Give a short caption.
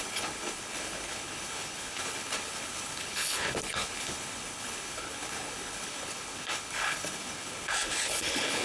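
Scattered scrapes and knocks of a wooden spoon against a stainless-steel pot and a ceramic plate as thick, stretchy cheese halva is scooped out and pushed onto the plate, with a low steady hiss between them.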